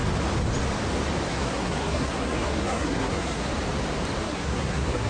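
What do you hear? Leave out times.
Steady wind noise on the microphone: an even hiss with a low rumble and no distinct events.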